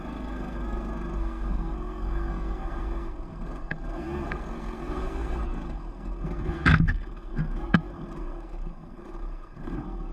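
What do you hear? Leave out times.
Dirt bike engine running at low speed, its pitch rising and falling with the throttle.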